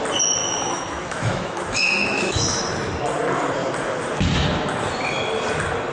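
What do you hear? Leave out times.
Table tennis ball clicking off bats and table in irregular rallies, with a steady babble of voices and occasional low thumps, echoing in a large sports hall.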